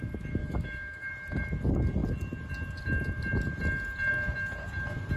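Light-rail level-crossing warning bell ringing steadily while the gates are down, over a low wind rumble on the microphone. The ringing stops just before the end.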